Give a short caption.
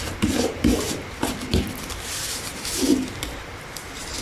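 A sheet of paper being folded and creased by hand: faint, scattered rustles, crinkles and soft taps as the fingers press the folds flat.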